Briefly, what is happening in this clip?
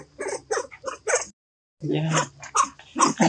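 Young macaques screaming in several bouts of rapid, high squeals, with a few lower cries mixed in.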